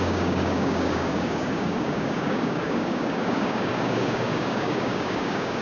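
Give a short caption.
Viking 62 Convertible sportfishing yacht running fast past, a steady low drone from its twin diesel engines under the rush of its bow spray and wake.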